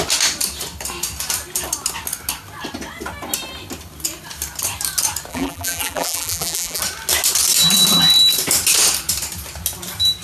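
Toy poodles' claws clicking on a hard, glossy floor as the dogs scramble and run after a thrown toy. The clicks come in irregular flurries, busiest in the second half.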